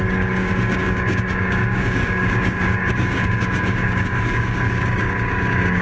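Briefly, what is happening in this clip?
BMW K1600 GT police motorcycle's inline-six engine running steadily at cruising speed, its engine note holding nearly level over a constant rush of wind and road noise.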